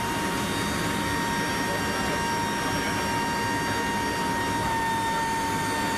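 Steady drone of a Lockheed C-130 Hercules's four turboprop engines heard inside the cargo hold: a deep, even rumble with a steady high turbine whine over it.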